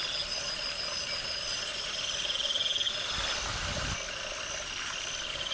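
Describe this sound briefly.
Night animal calls.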